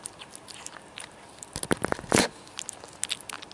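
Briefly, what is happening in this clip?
Kittens crunching and chewing dry cat kibble close up, a quick run of small sharp crunches.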